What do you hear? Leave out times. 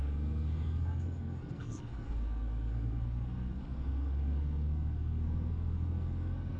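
Lorry's diesel engine and road noise heard inside the cab while driving.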